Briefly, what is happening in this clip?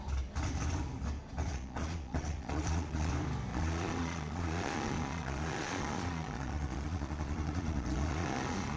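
5.3-litre LS V8 swapped into a jet boat, running loud and uneven, its pitch wavering up and down as it is blipped on a rough early tune.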